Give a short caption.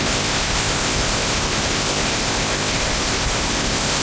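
Steady, even hiss of static noise, brightest in the treble, with no change and no other sound.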